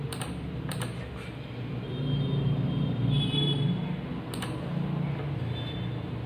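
Computer mouse clicking on a DVR's on-screen keyboard while a security code is entered: several short, sharp clicks at irregular intervals over a faint low hum.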